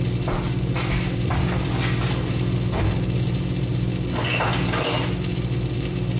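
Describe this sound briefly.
Butter heating in a wok with a faint sizzle over a steady low hum, broken by a few scattered knocks and clinks of kitchenware.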